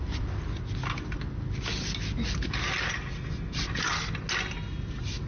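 Steel hydraulic floor jack clinking and scraping as it is worked out from under the car: a run of sharp metallic clinks, with rougher scraping bursts from about one and a half seconds in.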